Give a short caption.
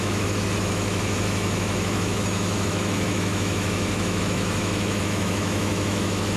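Wood-Mizer LT70 portable band sawmill running steadily, its engine humming without a break while the band blade saws through a cedar log.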